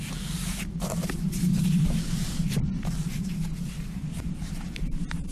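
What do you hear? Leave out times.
A fabric-covered folding solar panel being unfolded and laid out on a glass table.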